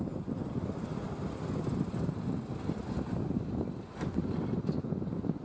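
Airbus A330-300 airliner on final approach, its jet engines a steady low rumble, with wind buffeting the microphone.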